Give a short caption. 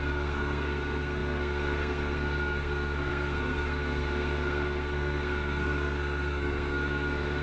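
Ultralight aircraft's engine and propeller running steadily at low power.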